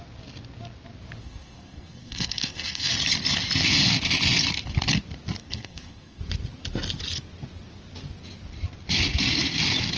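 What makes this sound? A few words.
plastic bag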